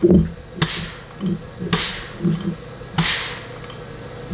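Short blasts of shop compressed air from a blow gun into the 3-4 clutch port of a 4L60E transmission case through a test plate, heard as three brief hisses a little over a second apart, with dull low knocks between them.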